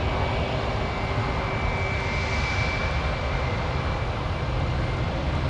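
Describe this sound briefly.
An Airbus A320-200's jet engines running as the airliner rolls along the runway after touchdown, spoilers raised. A steady rushing jet noise carries a thin, high whine.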